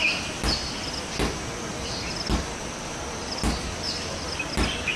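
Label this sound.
knocks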